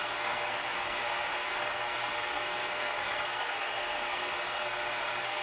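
Steady hiss with a faint, even hum underneath, unchanging throughout.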